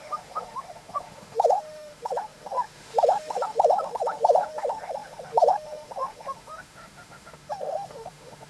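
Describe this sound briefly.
Male lesser prairie chickens giving their lek display calls: short runs of rapid, pulsed gobbling notes from inflated air sacs.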